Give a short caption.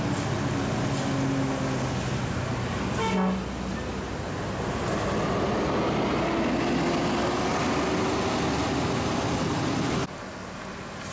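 A tour bus, cars and motorcycles driving past on a road, their engines running, with one engine rising in pitch as it accelerates and a horn toot.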